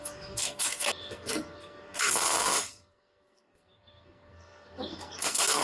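MIG welder tack-welding a steel bracket to sheet steel: two short bursts of crackling arc, one about two seconds in and one near the end, each under a second. A few sharp clicks and knocks come before the first weld.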